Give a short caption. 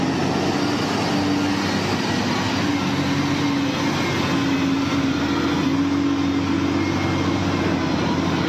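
Diesel engine of a FAW Jiefang heavy dump truck running steadily as the truck crawls through deep mud, its pitch shifting slightly as the driver works the throttle.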